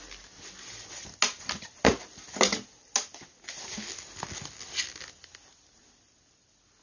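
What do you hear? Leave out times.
Handling sounds of a pair of sneakers being picked up and turned over.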